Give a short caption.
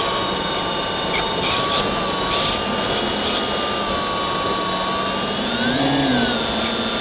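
FPV model aircraft's motor and propeller whine, heard through the onboard camera, with rushing air noise underneath.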